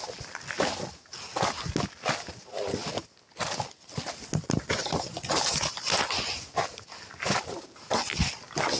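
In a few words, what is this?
footsteps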